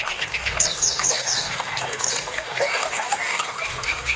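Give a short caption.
Songs of assorted small songbirds: rapid chirps, trills and quick up-and-down whistled phrases following one another with short gaps. Under them runs a steady sound of trickling water.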